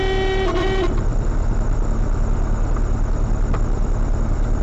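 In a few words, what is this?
car horn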